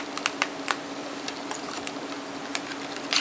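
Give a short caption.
Paper pop-up book being handled: scattered fingernail taps and clicks on the card pages, with three short spells of paper rustling and scratching as the lift-up flaps and pages are moved. A faint steady hum lies underneath.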